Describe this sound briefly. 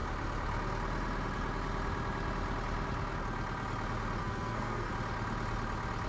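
Wheel loader's diesel engine idling steadily, with wind blowing across the microphone.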